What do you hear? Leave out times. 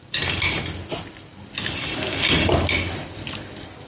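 Chopsticks clinking and scraping against a stainless steel bowl as noodles are tossed in sauce, in a few short faint bursts.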